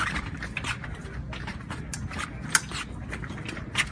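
Épée fencing bout: quick irregular footsteps and stamps of the fencers' footwork on the piste, mixed with sharp metallic clicks of blade contact, the sharpest about three quarters of the way through and right at the end. A steady low rumble of wind on the microphone lies under it.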